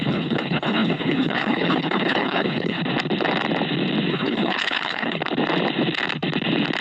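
Storm-force blizzard wind buffeting a security camera's microphone: a steady rushing noise that swells in harder gusts about one and a half, four and a half and six and a half seconds in, with scattered sharp crackles.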